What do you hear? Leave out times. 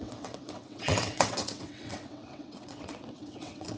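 White PVC elbow fitting being pushed and worked into a hole cut in a plastic barrel: hard plastic clicking and scraping against plastic.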